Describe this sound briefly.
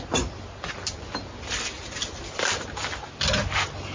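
A plastic packet of bacon being handled and opened, with a few scattered light clicks and knocks.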